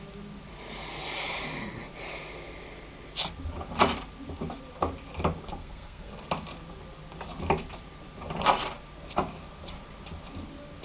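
A brief scraping rustle, then a run of irregular light knocks, metal on wood, as a new wooden handle is worked into a small hammer head held in a bench vise.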